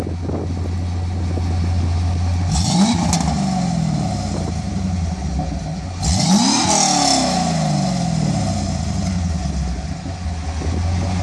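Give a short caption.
A 1991 Chevrolet Corvette C4's V8 through a Flowmaster exhaust, revved up and down repeatedly in two bursts.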